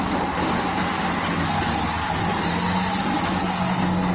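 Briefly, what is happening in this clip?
A Renault eight-wheel dump truck's diesel engine running steadily while the tipper body is raised to unload soil.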